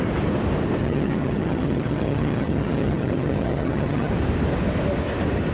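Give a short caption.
Freight train's covered hoppers and tank cars rolling past: a steady rumble of steel wheels on rail, with wheels clicking over rail joints.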